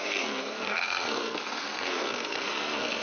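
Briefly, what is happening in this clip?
Garden shredder running and chewing up a long tree branch fed into its hopper. Its pitch keeps sagging and recovering as the wood bites.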